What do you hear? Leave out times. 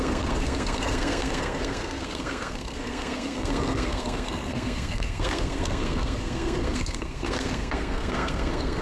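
2019 Giant Trance 3 mountain bike rolling fast down a dirt trail: continuous tyre noise on dirt with a low rumble and a steady hum, sharp knocks and rattles from the bike over bumps, and a few short breaks in the noise.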